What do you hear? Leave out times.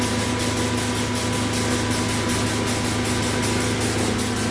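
Double diaphragm pump and drum screen running together, making a steady mechanical hum that does not change.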